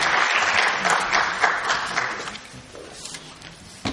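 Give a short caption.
Audience applauding.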